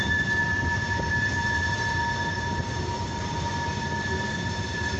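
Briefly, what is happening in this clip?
Freight train cars rolling past at a grade crossing: a steady rumble of steel wheels on the rails, with a steady high-pitched wheel squeal over it.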